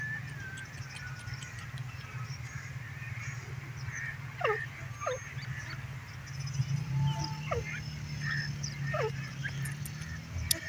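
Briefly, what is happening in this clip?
Grey francolin giving faint, short downward-sliding calls, scattered irregularly, over a steady low hum.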